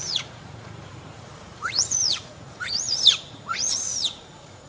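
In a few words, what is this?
macaque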